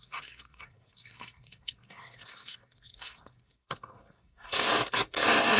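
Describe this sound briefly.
Close-miked eating sounds of jajangmyeon, noodles in black bean sauce: many short wet smacks and chewing clicks.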